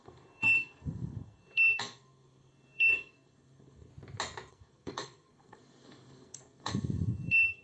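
AquaReef Pro2 LED aquarium light's keypad being pressed: a click and a short high beep at each press, about five irregular presses, as the LEDs switch between modes. The beeps show the repaired keys are registering. A few extra clicks and a low handling rumble come near the end.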